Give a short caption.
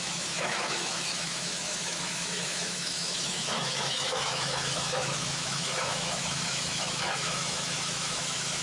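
Forage chopper-grinder with screens, driven by a 6.5 hp engine, running steadily with a constant low hum and a loud rushing hiss. The grinding surges louder several times as material is fed into the hopper and milled.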